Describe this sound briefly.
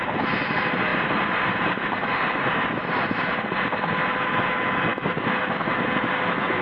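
Steady rush of tyre and wind noise from a car driving at motorway speed, with a faint constant hum underneath.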